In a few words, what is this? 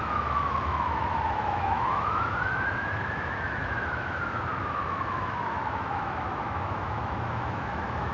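siren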